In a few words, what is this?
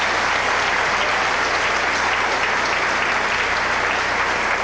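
audience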